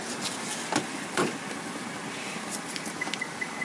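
Two clicks as the car is unlocked with its key fob, a small one about a second in and a sharp, loud one about one and a half seconds in, from the 2014 Subaru Outback's power door locks.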